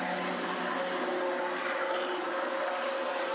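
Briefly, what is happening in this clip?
Electric stick blender running in a crock pot of soap batter (oils mixed with lye solution), blending it to thick trace for hot-process soap.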